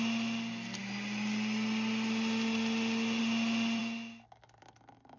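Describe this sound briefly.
Electric juicer motor running steadily as it presses fruit and greens.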